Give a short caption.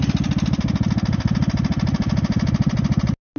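Small off-road vehicle engines running and revving unevenly with frequent throttle changes as the machines ride over rough snowy ground.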